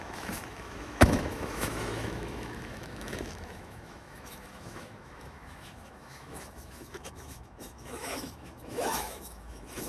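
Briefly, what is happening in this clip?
A pop-up speed tent handled and set up: its fabric and clear plastic windows rustle and scrape as it comes out of its carry bag and is opened.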